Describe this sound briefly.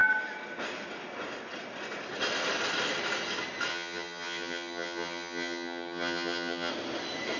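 Low-floor streetcars running on street track, their wheels squealing on the rails in steady high-pitched tones as they round curves, over a continuous rolling rumble.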